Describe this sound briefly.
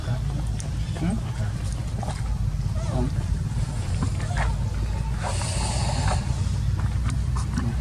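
Outdoor ambience.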